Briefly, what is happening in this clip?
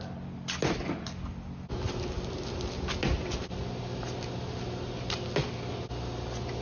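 Hollow plastic Blitzball thrown and striking, four sharp knocks at irregular intervals.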